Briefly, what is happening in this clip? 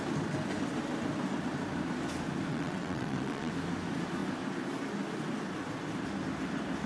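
Opel Vectra's engine idling steadily in an enclosed garage.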